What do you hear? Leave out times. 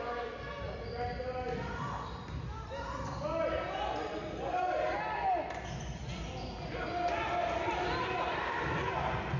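A basketball bouncing on a hardwood gym floor during play, with voices of players and spectators throughout, echoing in a large gym.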